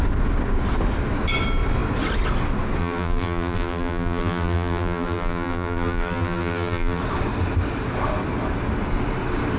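Steady low outdoor rumble of wind buffeting the microphone mixed with distant traffic noise, with a brief high tone about one and a half seconds in.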